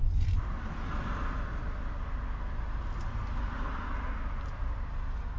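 Vehicle noise: low road rumble inside the moving camper van, changing about half a second in to a steady hiss and hum of traffic or an idling engine.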